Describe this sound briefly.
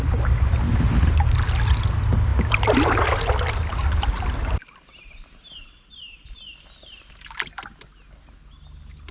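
Canoe paddling on calm water: paddle strokes with splashes and drips.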